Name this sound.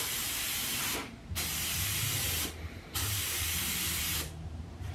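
spray gun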